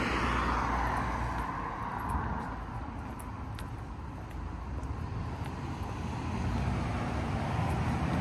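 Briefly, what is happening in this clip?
Road traffic.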